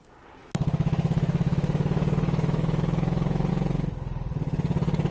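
Motorcycle engine heard from a helmet camera while riding. It starts suddenly and loud about three-quarters of a second in, with a steady pulsing note, eases briefly about four seconds in, then picks up again.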